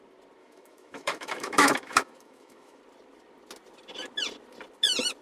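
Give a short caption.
Two-month-old baby crying in short, high-pitched wails.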